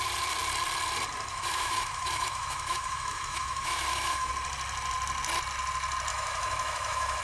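Film projector running, a steady mechanical clatter with a constant whine.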